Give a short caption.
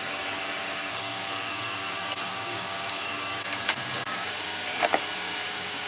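Steady low hiss and hum of egg and vegetables cooking in a frying pan.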